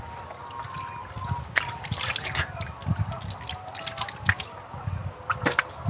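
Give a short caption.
Thin stream of well water from a hose trickling and splashing into cupped hands, with irregular drips and splashes as the water is thrown onto a face.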